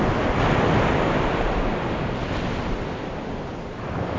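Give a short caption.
Ocean waves washing in, a steady rush that swells and eases in slow surges.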